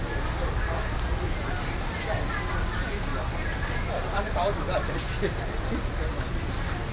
Beitou, Taipei - Traditional Market
walking in the Traditional Market, Sony PCM D50 + Soundman OKM II